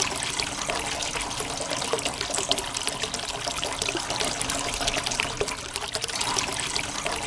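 Water from a small cement tabletop fountain pouring in a thin sheet into its shallow basin: a steady splashing trickle with many small spatters.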